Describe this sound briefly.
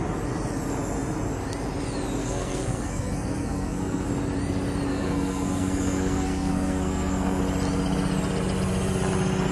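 Blade Nano CP X micro collective-pitch RC helicopter in flight: the whine of its motor and rotors rising and falling in pitch.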